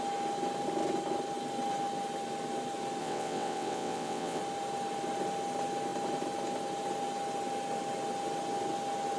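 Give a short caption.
Bell 430 twin-turbine helicopter heard from inside the cockpit on final approach: steady engine and rotor noise with a constant high whine running through it.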